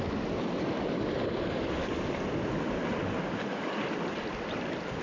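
Steady wash of water around a kayak, with wind noise on the microphone. A short faint knock comes about one and a half seconds in.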